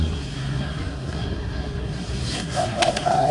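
A bird calling faintly in the background, a few short low notes a little after two and a half seconds in, over a steady low hum.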